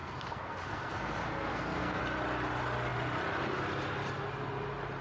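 A motor vehicle passing by: its engine and road noise swell to a peak about three seconds in, then fade.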